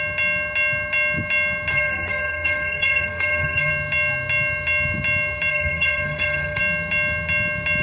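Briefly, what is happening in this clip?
Railroad crossing bell ringing in rapid, even strokes as the crossing gates come down.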